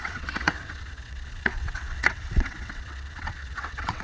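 Plastic blister pack and cardboard backing card of a Hot Wheels car package being handled and pried open by hand: irregular light clicks and crackles, with a few sharper snaps.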